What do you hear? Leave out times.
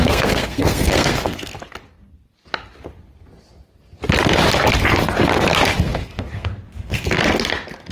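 A dog chewing and biting a plastic bottle.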